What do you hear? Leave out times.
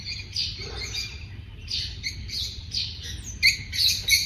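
Birds chirping, many short calls one after another, over a low steady rumble.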